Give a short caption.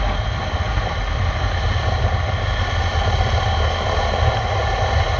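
KTM 390 Adventure X's single-cylinder engine running under load as the motorcycle pulls away and picks up speed.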